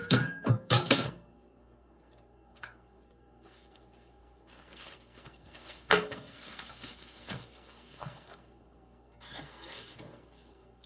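Dishes and kitchenware clattering at a kitchen sink, a quick run of knocks at the start. About five and a half seconds in there is another knock, then a couple of seconds of rustling as a towel is handled, and a short hiss near the end.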